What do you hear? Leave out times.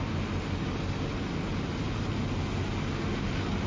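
Double-decker buses pulling away and passing on a wet road: engines running under a steady hiss of tyres and traffic.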